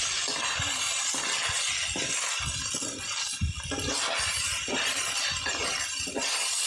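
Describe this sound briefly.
Metal spatula scraping and clinking against an iron kadai as rice is stirred, in irregular strokes.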